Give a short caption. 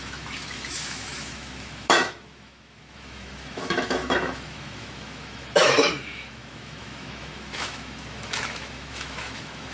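Steady hiss of a gas burner under a frying pan of jjamppong broth simmering on the flame, broken by scattered sharp clinks and knocks of a utensil against the pan.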